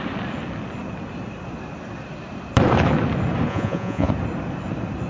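Aerial fireworks shells bursting. One sharp, loud boom comes about halfway through, with a long rumbling tail that fades out, and a few smaller pops follow a little later.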